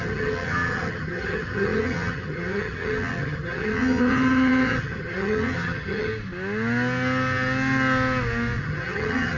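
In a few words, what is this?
snowmobile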